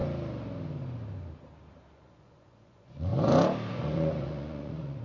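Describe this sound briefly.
Nissan Titan's 5.6-litre V8 through a Flowmaster FlowFX Extreme cat-back exhaust with a dump exit, revved from idle.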